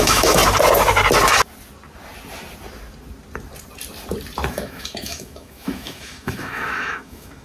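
A chocolate Labrador retriever panting, with claws clicking on a wooden floor. About one and a half seconds in it cuts off abruptly, leaving only faint small taps and a short breathy hiss near the end.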